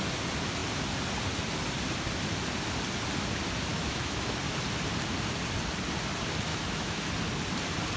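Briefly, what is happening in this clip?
River water pouring over a low overflow dam and churning through the whitewater rapids below it: a steady, unbroken rush of water.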